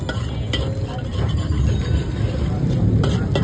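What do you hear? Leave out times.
Metal spatula scraping and clicking against a steel wok as eggs are stirred and scrambled, with the eggs sizzling in hot oil over a low steady rumble.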